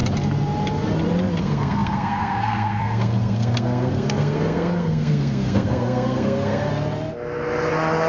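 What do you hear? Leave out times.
Ford Sierra RS Cosworth's turbocharged 2.0-litre four-cylinder engine at racing speed, heard mostly from inside the car, its pitch climbing and dropping again and again through hard acceleration and gear changes. Tyre squeal joins in as the car slides through corners.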